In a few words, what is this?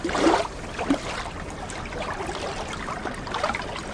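lapping water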